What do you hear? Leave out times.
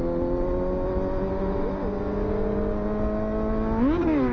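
Kawasaki Z900's inline-four engine running under way with wind noise, its pitch shifting with the throttle.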